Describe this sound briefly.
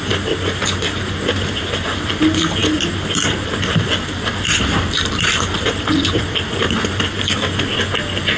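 Close-miked chewing and biting of fried chowmein noodles, with irregular sharp wet clicks and smacks of the mouth.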